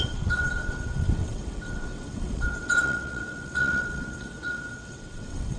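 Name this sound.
wind chime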